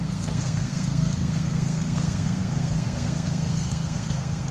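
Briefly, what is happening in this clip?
A steady low mechanical hum, like an engine running, with faint scattered ticks over it.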